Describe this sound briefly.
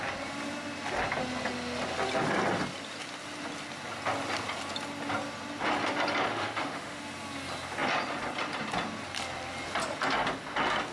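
Komatsu PC300LC-6 hydraulic excavator's diesel engine running under load while it digs, with repeated knocks, clanks and scraping of the steel bucket against rock and dirt.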